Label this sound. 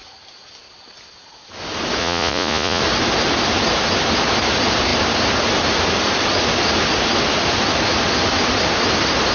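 stream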